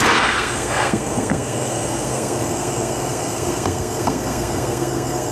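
Pneumatic staple gun firing into OSB: a sharp shot with a short hiss of air right at the start and a weaker one about a second later, then a few light clicks, over a steady hum.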